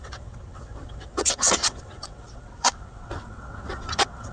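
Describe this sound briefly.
Fine line masking tape being handled and pressed onto a wheel by hand: scattered small clicks and rubs at irregular spacing.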